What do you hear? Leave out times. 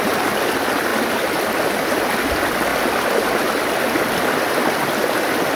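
River water flowing steadily, a constant even rush.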